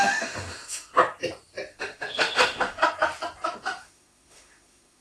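A man laughing: a loud breathy burst at the start, then a run of short, rapid ha-ha pulses that stops about four seconds in.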